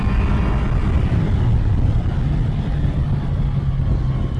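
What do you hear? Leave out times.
Yamaha FJR1300 ES's 1300cc inline-four, fitted with a Two Brothers exhaust, cruising at a steady highway speed, its engine drone mixed with wind and road rumble.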